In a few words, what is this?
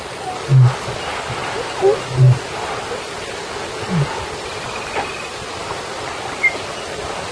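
lion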